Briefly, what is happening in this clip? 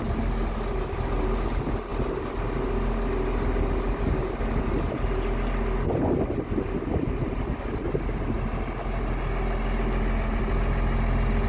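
Scania R truck's diesel engine running steadily to drive the hydraulics of its truck-mounted loader crane while the boom is moved, a constant drone with a held mid-pitched hum.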